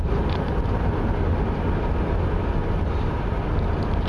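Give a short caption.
Steady road and tyre noise with a deep rumble, heard from inside a car's cabin while driving at highway speed.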